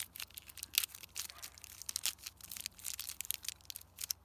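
Crinkling and crackling of a clear plastic blister pack and its card backing as it is handled and the cards are taken out: a run of irregular sharp crackles, the loudest about a second in.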